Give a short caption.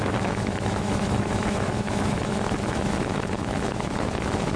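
DJI Phantom 2 quadcopter's motors and propellers humming steadily in flight, picked up by the GoPro mounted on it, with wind rushing over the microphone.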